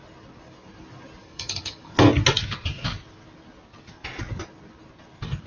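Computer keyboard typing: a quick run of keystrokes starting about one and a half seconds in, then a few scattered key presses.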